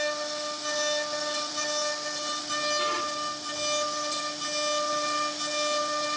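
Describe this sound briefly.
CNC router spindle running at speed while its bit carves a relief pattern into a wooden board: a loud, steady whine over the hiss of the cutter chipping wood.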